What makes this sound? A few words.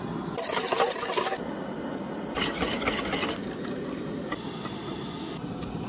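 cooking sounds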